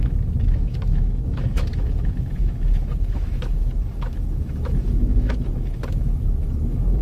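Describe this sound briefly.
Car driving on a snow-covered road, heard from inside the cabin: a steady low rumble of engine and tyres.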